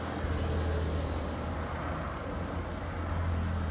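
Steady low hum under a broad hiss of a motor vehicle running at a constant idle-like speed.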